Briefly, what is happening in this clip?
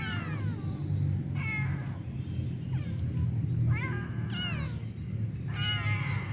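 Stray cats meowing repeatedly, begging for food.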